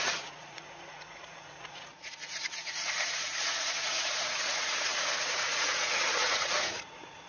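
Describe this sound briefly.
Twin-shaft shredder running, its interlocking cutter discs grinding and crunching through material over a steady motor hum. Two long loud stretches of shredding.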